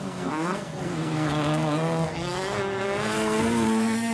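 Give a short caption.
Race car engines revving hard on a dirt track, their pitch repeatedly rising and dropping with throttle and gear changes, more than one engine heard at once.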